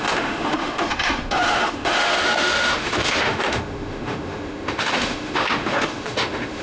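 Desktop inkjet printer printing a page: short mechanical whirs and clicks as the print head moves across and the paper feeds, with a brief steady whine in the middle. Near the end the printed sheet rustles as it is pulled from the output tray.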